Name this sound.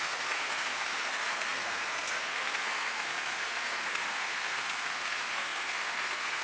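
applause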